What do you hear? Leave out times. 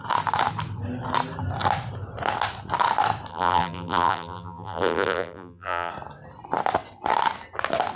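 Hard white chalk sticks being bitten and chewed.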